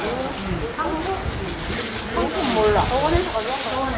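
Indistinct conversation of several people talking over one another, with a low rumble underneath.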